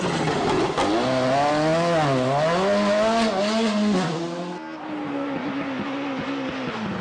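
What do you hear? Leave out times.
Rally cars driven flat out on a special stage, one after another: engines revving high, the pitch swooping up and down as the drivers lift and change gear, growing loud as each car passes.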